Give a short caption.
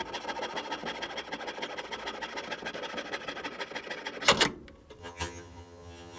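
Fine-bladed fret saw cutting thin beer-can metal.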